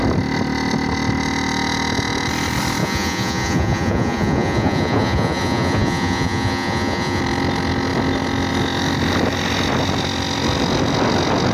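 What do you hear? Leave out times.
Motorcycle engine running at a steady cruising speed.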